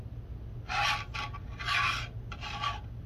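A plastic 3D-printed carrier scraping as it is slid by hand across a textured board, in about five short scrapes, each under half a second.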